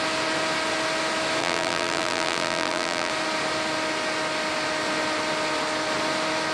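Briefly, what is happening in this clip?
Electric motor and pusher propeller of an FX-61 flying wing, recorded by the onboard camera in flight: a steady whine with a rush of wind noise.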